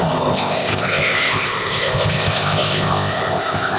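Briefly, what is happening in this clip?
Jaguar R5 Formula One car's 3-litre Cosworth CR6 V10 at high revs, accelerating through the gears.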